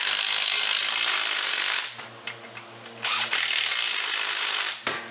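Cordless power driver with a socket extension running transmission mounting bolts in to snug them up, in two runs of about two seconds each with a short pause between.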